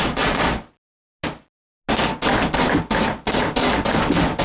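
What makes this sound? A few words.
paintbrush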